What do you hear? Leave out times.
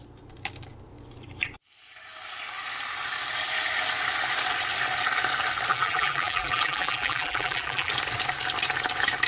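Pancakes frying in a hot pan: a couple of sharp clicks.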